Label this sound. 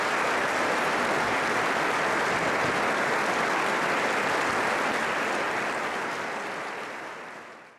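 audience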